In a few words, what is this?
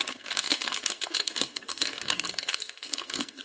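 plastic bag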